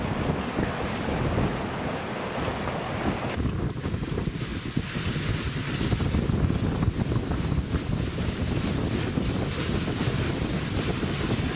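Steady wind buffeting the microphone over water rushing past a moving boat's hull, heaviest in the low range.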